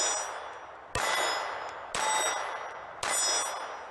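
A Ruger LCP II .22 LR pistol fired five times, about one shot a second. Each shot is followed by steel plate targets ringing and fading over about a second.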